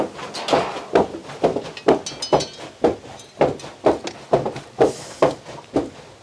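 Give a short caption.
Water-powered wooden fulling mill (pivă).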